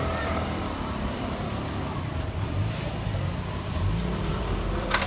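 Steady low rumble and hum of a busy street, with no voices standing out, and one sharp click about four and a half seconds in.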